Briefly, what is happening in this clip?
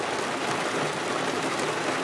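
Heavy rain falling on a car's roof, heard from inside the car: a steady, dense hiss.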